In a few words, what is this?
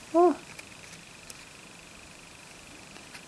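paper handling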